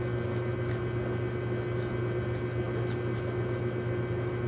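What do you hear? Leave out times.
Steady low mechanical hum, unchanging throughout.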